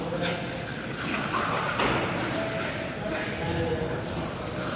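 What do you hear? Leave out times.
A Staffordshire Bull Terrier and a young Staffie puppy growling continuously in play while tugging on a toy between them, with scuffling on the floor mats.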